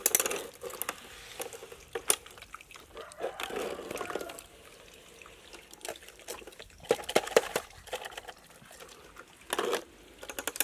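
Plastic toy front loader worked by hand in wet sand and shallow water: splashing and sloshing, wet sand dropping into a plastic toy dump truck's bed, and several bursts of rapid plastic clicks and rattles.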